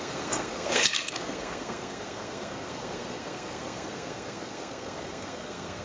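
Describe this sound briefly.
Steady wind noise on the microphone.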